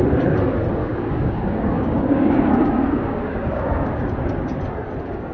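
Kawasaki T-4 trainer's twin turbofan jet engines at take-off power as the jet lifts off and climbs away, easing a little toward the end. Strong wind buffets the microphone throughout, a gusty low rumble under the jet noise.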